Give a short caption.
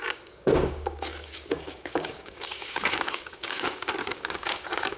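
Cardboard box flaps and a paper leaflet being handled, with irregular rustling and crinkling throughout.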